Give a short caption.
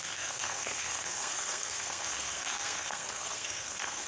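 Chopped ginger and green chillies frying in hot sesame oil with nuts and dals: a steady sizzle with a few sharp pops.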